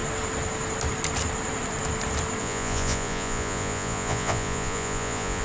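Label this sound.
computer mouse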